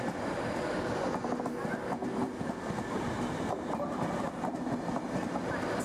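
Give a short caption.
Class 390 Pendolino electric train running past along a platform: steady, loud rolling noise of its wheels clattering over the rail joints as the coaches go by.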